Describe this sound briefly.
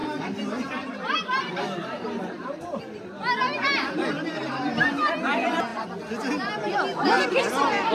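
A crowd of many people talking at once, a dense overlapping chatter with no single voice standing out.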